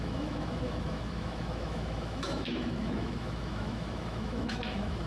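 Snooker balls clicking: two quick pairs of sharp clicks, one just under two and a half seconds in and the other about four and a half seconds in, over a steady room hum.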